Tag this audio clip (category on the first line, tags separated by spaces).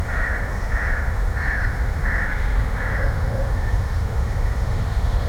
Soundscapes > Nature
meadow field-recording nature natural-soundscape soundscape alice-holt-forest raspberry-pi phenological-recording